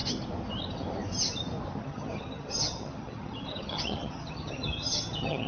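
Blackcaps calling: four sharp, short calls spaced one to two seconds apart, with softer chirps in between, over steady background noise.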